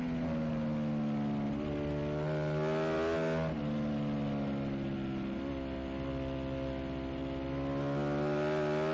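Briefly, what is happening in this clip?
Ducati Panigale V4 R's V4 engine heard onboard at race pace.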